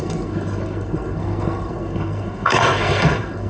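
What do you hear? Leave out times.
A metal spoon knocking and scraping in a cooking pot of pepper soup.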